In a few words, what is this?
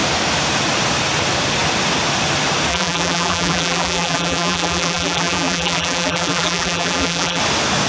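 forest ambience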